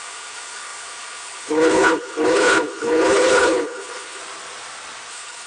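Steam whistle on CNJ No. 113, a 1923 ALCo 0-6-0 steam switcher, sounding three blasts about one and a half seconds in, two short and then one longer, each a chord of several tones. A steady steam hiss runs underneath.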